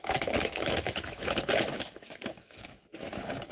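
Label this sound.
plastic bag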